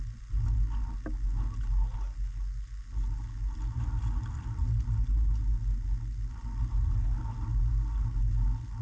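Wind buffeting the microphone: a gusty low rumble that swells and drops, with a faint click about half a second in.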